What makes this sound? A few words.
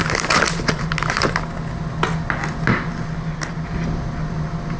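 paper wrapper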